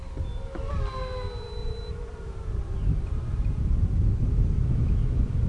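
Electric motors of an FPV racing quadcopter whining, the pitch falling slowly over a couple of seconds. Under it, a low rumble of wind on the microphone grows louder.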